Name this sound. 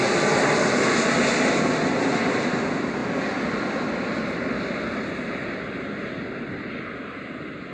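jet airliner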